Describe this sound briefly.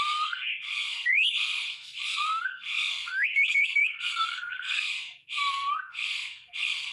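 Quick kissing smacks.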